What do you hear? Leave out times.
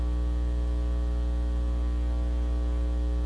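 Steady electrical mains hum carried on the audio feed, a strong low tone with a long ladder of overtones, unchanging throughout.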